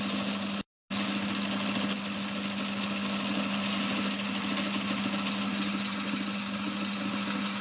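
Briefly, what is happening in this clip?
Belt-driven micro lathe running with a steady hum while a wooden stick is pressed against the spinning work to load it; under the load its bronze-on-bronze cone clutch slips.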